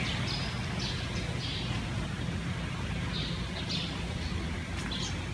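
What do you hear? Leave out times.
Small birds chirping: repeated short, high chirps at irregular intervals over a steady low rumble.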